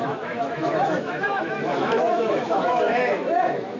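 Several people talking over one another, a steady chatter of overlapping voices.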